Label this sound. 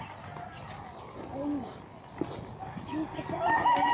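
rooster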